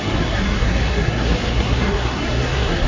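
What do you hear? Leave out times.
Steady low rumble of wind buffeting the microphone of a moving bicycle, mixed with road noise on a wet street.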